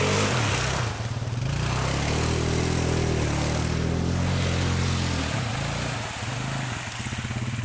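ATV engine running hard through mud and water, its pitch rising and falling as the throttle is worked, with a thick wash of splashing and spinning-tyre noise.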